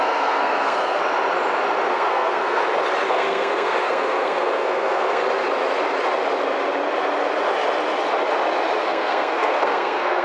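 Chichibu Railway 1000 series electric train, a former JNR 101 series, pulling out of the station. Its steady running noise carries on after the last car has passed and the train draws away.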